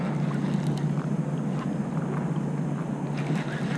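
Fishing reel being wound in against a hooked fish, faint, with scattered light clicks over a steady low hum.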